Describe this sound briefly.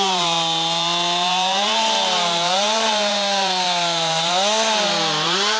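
Gas chainsaw ripping lengthwise through a birch log to square it, the engine running hard under cutting load.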